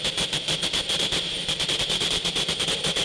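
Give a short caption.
Garrett air start unit's small gas turbine running at speed with a loud, steady high whine.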